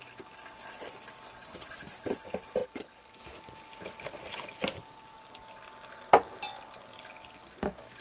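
Xbloom coffee machine pouring a thin stream of hot water onto coffee grounds in a paper filter, with coffee dripping into the glass carafe and a faint steady hum from the machine. Several sharp knocks of glassware being set down, the loudest about six and a half seconds in.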